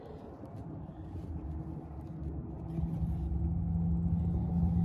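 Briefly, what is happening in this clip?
Hands handling a metal tension spring and carpeted step rug.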